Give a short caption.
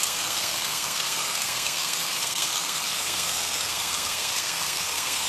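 Steady rain falling, an even hiss with scattered individual drops ticking close by.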